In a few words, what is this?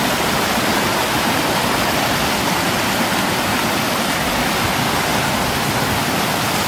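stream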